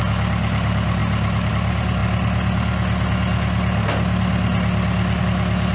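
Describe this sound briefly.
Case 580 Super K backhoe's four-cylinder diesel engine running steadily at idle.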